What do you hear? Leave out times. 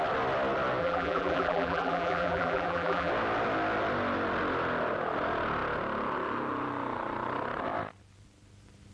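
Motorcycle engine running hard inside a steel-mesh globe of death.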